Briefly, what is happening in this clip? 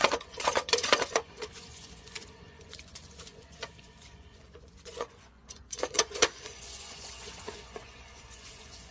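A husky working a step-on dog water fountain: water spurts and splashes in irregular bursts each time the paw pushes the pedal, with clacks from the plastic pedal and the dog lapping at the jet.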